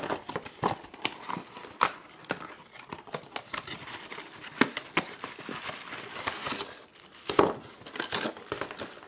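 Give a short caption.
Cardboard box and clear plastic packaging tray being opened and handled, crinkling with many irregular clicks and crackles.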